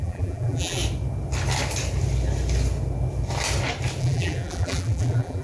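A person sniffing sharply through the nose, five or six short sniffs, over a low steady hum.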